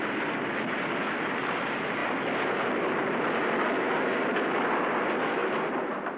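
A loud, steady rushing roar of wind that fades away near the end.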